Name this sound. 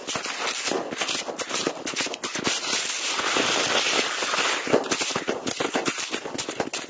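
crackling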